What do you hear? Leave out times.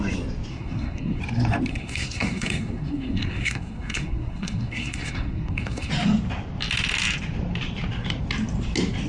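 Handling noise of small hard objects: scattered light clicks and taps.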